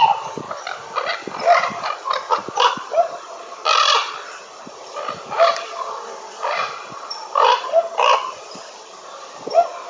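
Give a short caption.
Ravens calling: a run of many short calls at irregular intervals.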